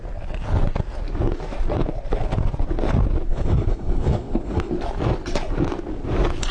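A mouthful of crushed ice being chewed and crunched close to a clip-on microphone: a dense, irregular run of sharp crackles and crunches.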